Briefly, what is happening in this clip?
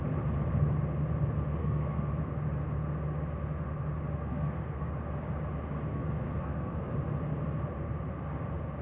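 Interior noise of a 1985 Cadillac Cimarron cruising at steady speed: a steady engine hum with tyre and wind noise.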